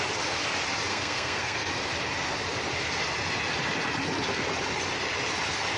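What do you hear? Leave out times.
Express passenger train of blue coaches running past close at speed: a loud, steady rush of wheels on rails with clickety-clack over the rail joints.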